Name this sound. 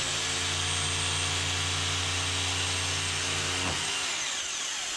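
hammer drill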